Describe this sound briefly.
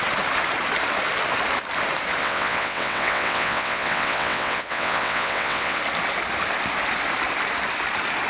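Small stream flowing.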